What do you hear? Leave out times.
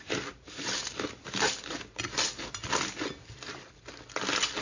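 Hands pressing and squeezing slime, giving a dense run of small sticky pops and clicks.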